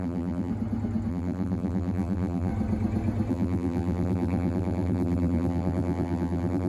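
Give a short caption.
Field Marshall Series 1 tractor's single-cylinder two-stroke diesel engine running at idle just after starting, a steady rapid beat.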